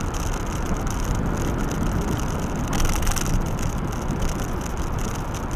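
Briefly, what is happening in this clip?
Steady rumble of wind and road noise from a vehicle driving along a paved road, with a few brief knocks.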